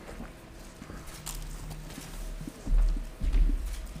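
Footsteps of shoes knocking on a wooden stage floor as a person walks, with a few louder low thumps near the end.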